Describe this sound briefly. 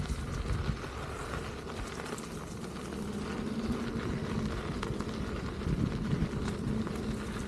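Begode Master electric unicycle being ridden along a gravel and dirt trail: rolling tyre noise and rumbling wind on the microphone over a steady low hum.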